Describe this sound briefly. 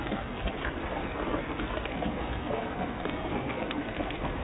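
Flowing river water: a steady low rush with scattered faint ticks.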